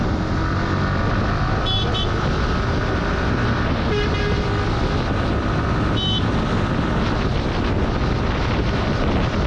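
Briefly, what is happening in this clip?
Yamaha sport motorcycle running steadily at highway speed, its engine mixed with wind and road noise.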